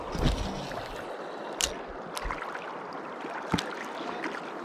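Gentle river water lapping and trickling at a gravel shore, with a dull handling thump about half a second in and a few sharp, scattered clicks.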